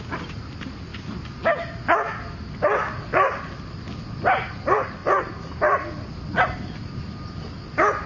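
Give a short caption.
Dog barking in quick runs of two to four sharp barks, about twenty in all: excited barking during play and chasing.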